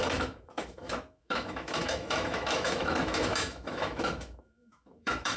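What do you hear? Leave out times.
Hand-cranked barrel-reaming rig at work: the reamer cutting and scraping the steel of a flintlock rifle barrel's bore, a rough, fast-ticking mechanical grind.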